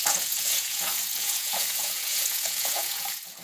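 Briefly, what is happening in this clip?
Sliced pork and garlic sizzling in a hot Tefal non-stick frying pan, stir-fried with wooden chopsticks that click and scrape against the pan. The sizzle is steady, broken by a few brief dips.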